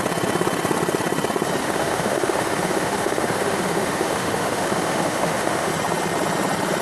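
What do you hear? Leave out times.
Steady helicopter engine and rotor noise, an even rush with faint high whines over it.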